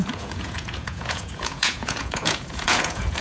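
Plastic rice bag rustling and crinkling as it is handled, with two sharp clicks, about one and a half and two and a half seconds in.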